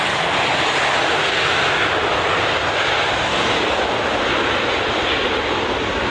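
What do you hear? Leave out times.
Airbus A320-232 jet engines (IAE V2500s) at thrust on the takeoff roll: a loud, steady rushing jet noise with a faint high fan whine.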